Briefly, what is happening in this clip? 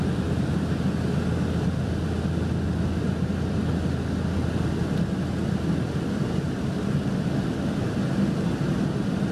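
Loud, steady drone of a de Havilland Canada DHC-6-300 Twin Otter's two turboprop engines and propellers in flight, heard inside the passenger cabin, with most of its weight low down.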